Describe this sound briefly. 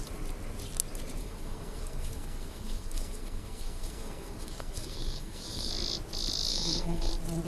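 An insect buzzing close by.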